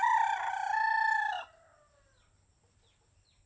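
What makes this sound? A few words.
rooster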